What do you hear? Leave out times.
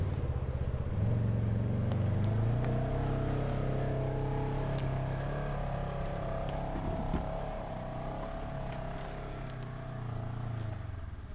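Side-by-side UTV engine running as the machine drives slowly along a rough trail.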